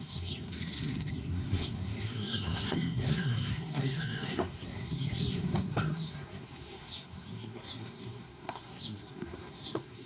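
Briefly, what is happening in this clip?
Food and plastic tongs knocking against a stainless-steel dog bowl as fried bread pieces are put in: several sharp knocks.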